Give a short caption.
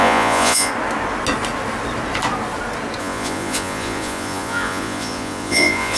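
Hard clinks and taps of kitchenware on a ceramic plate and stainless-steel counter: a few scattered knocks.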